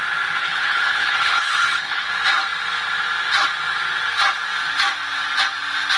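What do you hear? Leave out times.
Model BR 01 steam locomotive's Märklin sound decoder playing steam-engine sound through the model's small loudspeaker.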